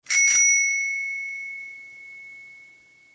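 A bicycle-type bell struck twice in quick succession about half a second in; its single clear tone rings on and fades away over about three seconds.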